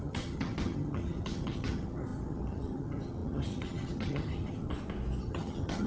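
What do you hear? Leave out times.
Chalk tapping and scraping on a chalkboard as capital letters are written: a string of short, sharp clicks.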